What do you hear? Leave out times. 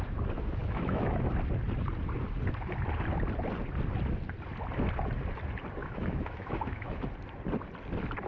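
Wind buffeting the microphone in a steady low rumble, over water splashing and slapping around an Intex Challenger K1 inflatable kayak heading into the wind.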